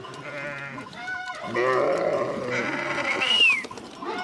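Sheep bleating, several quavering calls overlapping from the flock, with a short high rising-and-falling call about three and a half seconds in.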